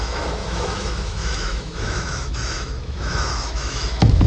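Dirt jump bike rolling with a steady low tyre rumble, under the rider's rhythmic heavy breathing from effort. A few loud knocks come near the end.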